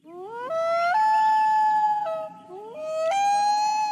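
Common loon wailing twice: each call glides upward, then holds a long, clear note that steps up in pitch. The second call starts about halfway through.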